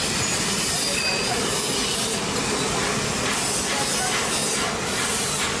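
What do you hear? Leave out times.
Automatic die-cutting machine for card and corrugated paperboard running: a loud, steady mechanical noise with a hiss.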